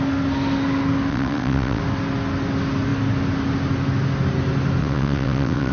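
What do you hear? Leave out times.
Steady low hum of running machinery: a constant drone that holds one pitch, over an even rushing noise.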